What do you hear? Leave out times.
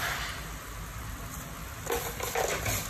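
A pot of pork leg simmering faintly.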